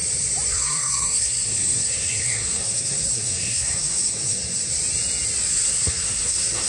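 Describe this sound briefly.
A two-month-old kitten meowing over and over.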